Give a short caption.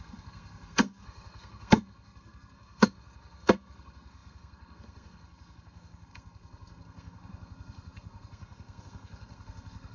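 A small engine running steadily with a low rumble, with about fifteen sharp knocks or clacks scattered irregularly over it.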